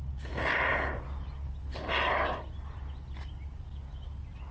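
A DAP pest-blocking expanding-foam spray can hissing in two short spurts as foam is pushed through its straw nozzle, about a second in and again about two seconds in, over a steady low hum.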